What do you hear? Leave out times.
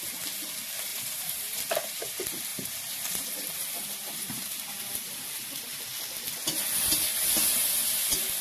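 Tomato pieces sizzling in hot oil in a steel kadai, with a metal spoon scraping and clinking against the pan as they are stirred.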